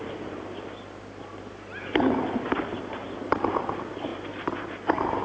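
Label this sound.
tennis ball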